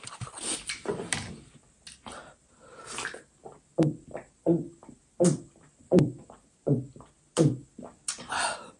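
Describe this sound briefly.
Close-up eating sounds: wet chewing, lip smacking and sucking on duck bone, with fingers squelching through rice and curry.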